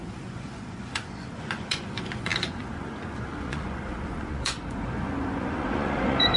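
Torque wrench tightening a motorcycle's oil drain plug to 18 foot-pounds: scattered ratchet clicks and metal taps, one sharper click a little over four and a half seconds in, then a quick run of short high beeps near the end as the wrench nears its set torque.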